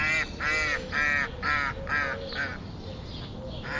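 White domestic ducks quacking in a quick series of short, nasal calls, about three a second. The calls pause for about a second, then start again near the end.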